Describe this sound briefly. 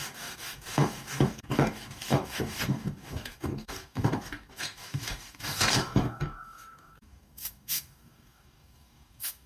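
Open-end wrench working the rusty bolts that hold a drill press column to its base.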